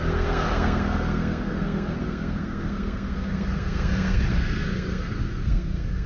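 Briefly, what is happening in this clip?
Street traffic: a motor vehicle's engine hum and tyre hiss as it passes by.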